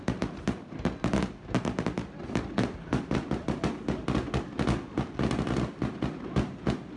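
Aerial fireworks display bursting in a rapid, continuous run of loud bangs and crackles, several a second, with a deep rumble under them.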